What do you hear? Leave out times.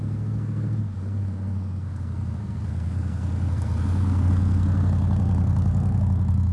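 Gasser-style car's engine running, mostly steady, with several short revs, as the car is driven and slid around on snow.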